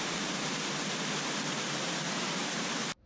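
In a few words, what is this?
hiss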